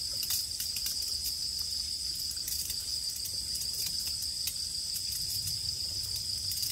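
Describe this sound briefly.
Crickets trilling in a steady, high-pitched night chorus, with a few faint clicks.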